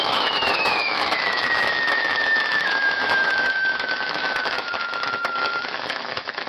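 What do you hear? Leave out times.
Castillo fireworks tower burning with a dense crackle of sparks and firecrackers.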